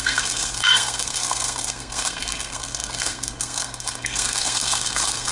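Clear plastic parts bag crinkling and rustling as the desk hardware is handled, with one sharp click about half a second in.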